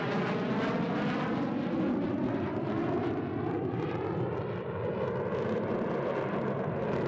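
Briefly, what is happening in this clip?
Jet engine noise from an F-16C flying a display manoeuvre overhead: a loud roar with a sweeping, phasing quality as the jet passes.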